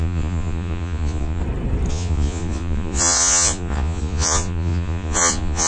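Thick ramen noodles slurped in bursts: one long slurp about three seconds in, then three short ones, over a low steady hum.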